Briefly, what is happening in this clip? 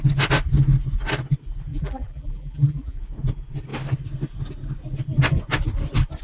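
Small metal construction-kit parts and tools clinking, scraping and knocking against each other and a wooden table as the kit is assembled by hand, in irregular clicks over a low steady hum.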